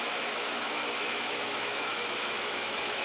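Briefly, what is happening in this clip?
Atta chakki flour mill driven by a 20 hp electric motor through V-belts, running steadily: a continuous whirring hum with several steady tones in it.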